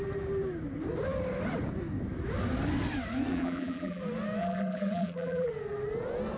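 Brushless motors and propellers of a five-inch iFlight Nazgul Evoque F5 FPV quadcopter whining close up, the pitch following the throttle. It falls from a high peak right at the start, then wavers up and down through the rest, over a low rush of wind.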